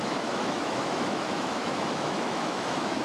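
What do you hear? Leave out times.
Swollen, muddy river running fast over boulders and through rapids: a steady, loud rush of water.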